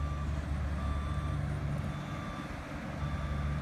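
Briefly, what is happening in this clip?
Bobcat T190 compact track loader's engine running steadily.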